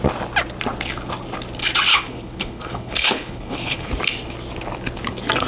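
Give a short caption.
Close-miked eating of stir-fried noodles and vegetables: wet chewing and crunching, with short slurps of noodles being sucked in.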